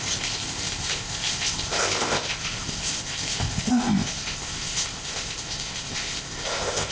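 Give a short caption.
Oil sizzling steadily in a frying pan around a giant mozzarella cheese stick. Close-up slurping and chewing of cup noodles comes and goes over it.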